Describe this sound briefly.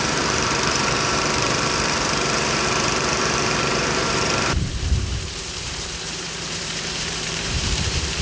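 A small petrol engine driving a portable water pump runs steadily.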